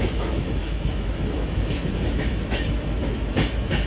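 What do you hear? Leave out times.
Gujarat Sampark Kranti Express running at speed, heard from an open coach doorway: a steady rumble of wheels on rail.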